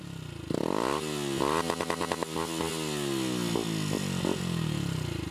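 2014 Yamaha MT125's single-cylinder four-stroke engine, fitted with an Akrapovič full exhaust system, revved in a series of throttle blips. The revs climb sharply about half a second in and again shortly after, fall away with a few short blips, and drop back to a steady idle near the end.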